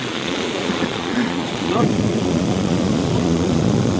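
Steady rush of muddy floodwater pouring through a dam's sluice gate and channels, a loud even wash of noise with no rhythm. A brief voice comes in about two seconds in.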